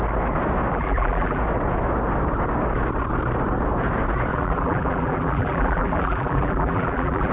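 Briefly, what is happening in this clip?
Wind buffeting the microphone while cycling: a steady, loud rushing rumble, heaviest in the deep low end.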